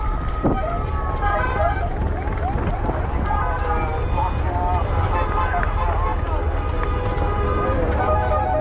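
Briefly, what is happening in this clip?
Two-tone emergency sirens sounding in steadily alternating notes over a constant rumble of wind on the microphone.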